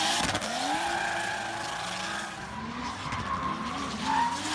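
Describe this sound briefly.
BMW E46 drift car with a Toyota 2JZ inline-six engine revving up and down over and over while drifting, with sharp pops and bangs from its anti-lag system and the rear tyres squealing and skidding.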